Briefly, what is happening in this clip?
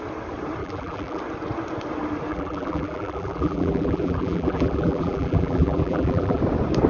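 Wind buffeting the microphone of a camera carried on a moving bicycle.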